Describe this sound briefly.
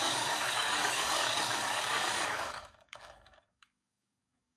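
Paw Patrol Chase remote-control police cruiser's small electric motor and gearbox whirring as it drives across a tabletop.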